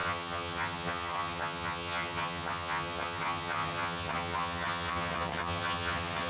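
A horse's hooves clip-clopping at a walk on a hard paved surface: a steady beat of sharp hoof strikes, about three a second.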